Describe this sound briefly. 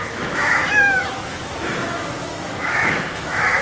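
Hungry orphaned kitten mewing in short, repeated cries at an empty feeding bottle.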